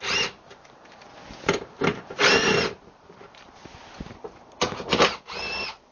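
Cordless power driver with a socket spinning out 10 mm splash-plate bolts: a series of short whirring runs, each under half a second, with brief pauses between them.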